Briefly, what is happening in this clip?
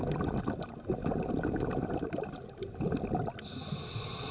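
Scuba regulator breathing heard underwater.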